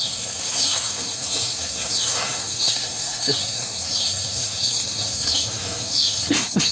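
Night-time insect chorus: a steady high buzz with a short, falling chirp repeating about one and a half times a second.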